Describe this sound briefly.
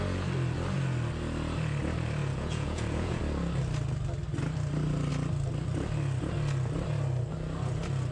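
Motorcycle engine running and revving up and down while riding a rough, rutted dirt lane.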